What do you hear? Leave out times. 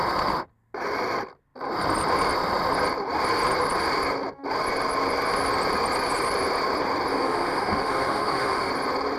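A 1/16 scale radio-control tank's drivetrain running as it drives on a dirt trail: electric drive motors and gear trains whining steadily, heard close up from a camera mounted on the hull.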